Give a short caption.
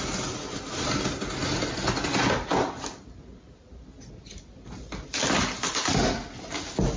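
Scissors slitting the packing tape on a large cardboard shipping box.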